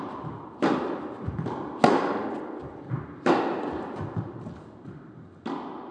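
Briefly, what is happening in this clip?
Tennis balls struck in quick succession.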